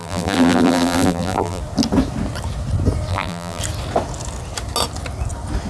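Light clicks of a spoon and fork on plates and bowls during a meal, with a short brushing noise about half a second in and another near the end.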